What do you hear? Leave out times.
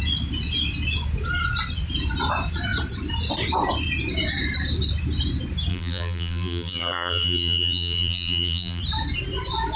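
A brood of young chicks peeping busily in high, rapid chirps.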